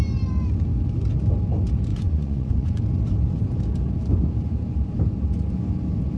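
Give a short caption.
Steady low rumble of an Airbus A350's jet engines and airflow heard inside the cabin while the airliner climbs after takeoff.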